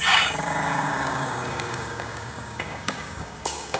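A short hiss, then a faint low hum that slowly fades, with a few soft clicks scattered through it.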